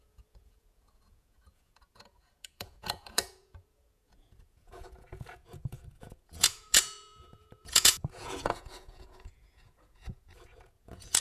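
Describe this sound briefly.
Shutter lever of a Kodak Baby Brownie box camera being worked over and over: sharp clicks, some with a short metallic ring, mixed with knocks from handling the camera.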